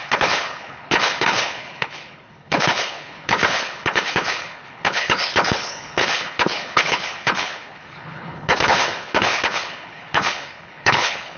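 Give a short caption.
A 100-count strip of Black Cat firecrackers going off: a rapid, irregular string of sharp bangs, some in quick clusters and some spaced out.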